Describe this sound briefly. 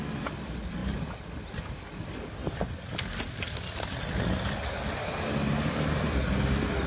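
SHERP all-terrain vehicle's diesel engine running as it drives over rough, rubble-strewn ground, its pitch rising and falling with the throttle.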